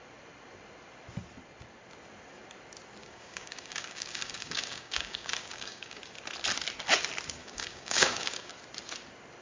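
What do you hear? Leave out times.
Crinkling and tearing of a trading-card pack wrapper as gloved hands open it and handle the cards, in scattered crackles and clicks.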